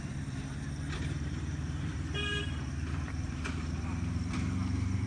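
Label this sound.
vehicle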